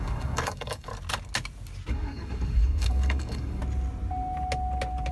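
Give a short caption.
Keys jangle and click into the ignition of a 2012 Chevrolet Avalanche.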